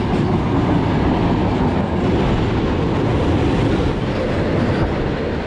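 Steady, loud rumble and rattle of trains on the track, heard from a passenger coach's open doorway while a freight train of flatcars loaded with lorries runs close alongside.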